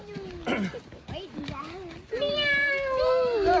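A person meowing like a cat in a playful, wavering voice. Short calls come first, then one long meow starts a little past halfway and falls in pitch at the end.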